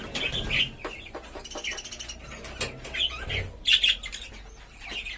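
A flock of budgerigars chattering, with quick chirps, warbles and sharp clicks overlapping.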